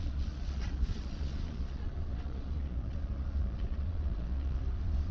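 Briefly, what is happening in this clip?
A London bus's engine and road noise heard from inside the bus while it drives: a continuous low rumble and engine hum.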